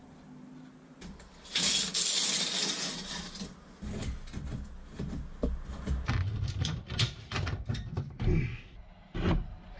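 Wooden floor-framing boards being worked into place. A loud scrape of wood about one and a half seconds in, then from about halfway a quick, irregular run of sharp knocks and taps as the frame pieces are fitted and fastened.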